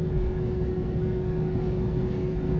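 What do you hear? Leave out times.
Inside the cabin of an Airbus A320 taxiing with its engines at low power: a steady low rumble with a constant mid-pitched whine.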